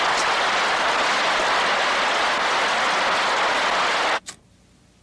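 Heavy rain falling in a storm, a steady loud hiss that cuts off abruptly about four and a half seconds in with a short click, leaving only faint room tone.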